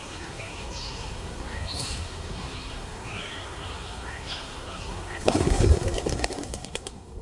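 Birds chirping in short calls over a low, steady background noise. About five seconds in, a flock takes off with a sudden burst of wing flapping that fades away.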